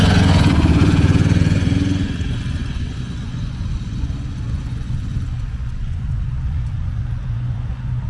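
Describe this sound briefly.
1965 Honda CL77 305 Scrambler's air-cooled parallel-twin engine running as the motorcycle is ridden around.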